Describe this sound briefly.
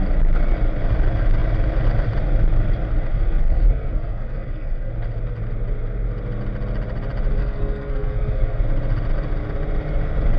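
Porsche 944's 2.5-litre four-cylinder engine heard from inside the cabin while being driven hard around a road course. The engine note rises and falls, with a couple of brief quieter spells, under heavy road and wind noise.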